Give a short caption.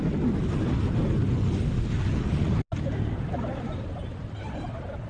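Rushing floodwater and wind noise on the microphone, a loud, steady rumble.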